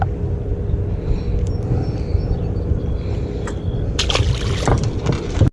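Steady low rumble of wind and water noise on a small boat, with a louder rush of noise about four seconds in, cut off suddenly near the end.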